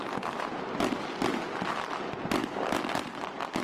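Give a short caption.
A dense barrage of aerial firework shells bursting one after another.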